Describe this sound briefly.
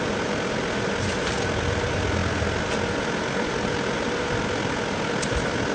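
Steady background hum with a faint steady tone, and a few light clicks as parts of the stand assembly are handled.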